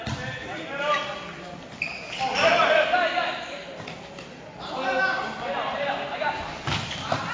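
Indoor volleyball rally in a gymnasium: the ball struck several times, sharp slaps a second or two apart, over players and spectators calling out and talking.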